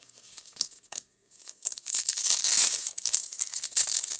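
Crinkling and tearing of a foil trading-card pack wrapper being opened: a few light clicks of cards being handled, then a loud spell of crinkling about two seconds in and another near the end.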